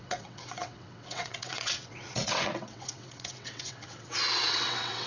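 Small metal blind-box canister being handled: clicks and clinks as the tin is turned in the hands, with a louder clatter about two seconds in. Near the end comes a longer scraping, tearing sound as the canister's plastic seal is pulled at.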